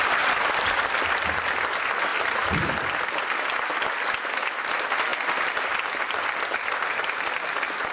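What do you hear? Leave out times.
Audience applauding.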